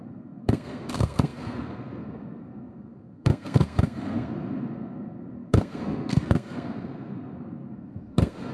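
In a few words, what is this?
fireworks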